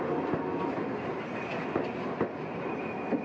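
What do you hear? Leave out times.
Iyotetsu streetcars running through a tram stop.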